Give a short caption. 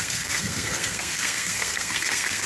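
Bicycle tyres rolling over a trail of dry fallen leaves, a steady rustling hiss with frequent small crackles.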